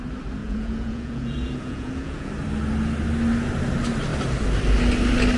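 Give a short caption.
Double-decker bus pulling past at close range.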